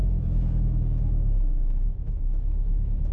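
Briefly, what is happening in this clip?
1968 VW Baja Bug's air-cooled flat-four engine running under way, its revs climbing and dropping a few times as the car is driven through the gears.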